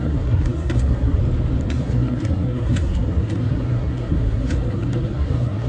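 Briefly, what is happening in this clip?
Steady low rumble of road traffic, with a few scattered light clicks from the spinning reel and rod being handled.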